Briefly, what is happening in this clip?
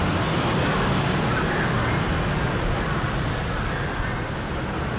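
Street traffic, with motor vehicles passing close by one after another over a steady background of road noise.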